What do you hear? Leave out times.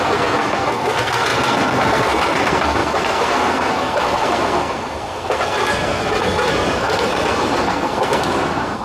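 Diesel-hauled freight train passing.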